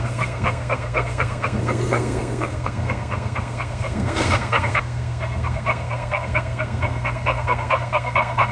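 Grey American bully (pit bull) panting quickly and steadily, about three to four breaths a second, stressed by a thunderstorm. A brief rustle comes about halfway.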